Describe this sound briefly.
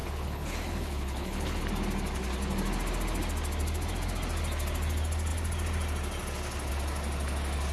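Heavy diesel engine of construction machinery running steadily, a deep, even low rumble with no clear impacts.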